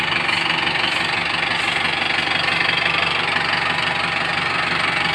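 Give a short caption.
Mahindra Arjun Novo 605 DI-i tractor's four-cylinder diesel engine idling steadily.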